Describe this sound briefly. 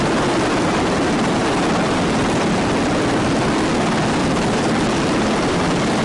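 CH-149 Cormorant search-and-rescue helicopter hovering for a hoist rescue: loud, steady rotor and engine noise.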